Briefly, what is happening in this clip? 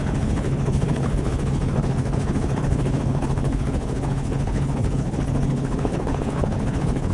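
Helicopter rotor and engine running steadily, heard from on board: a constant low hum under a fast, even chop from the blades.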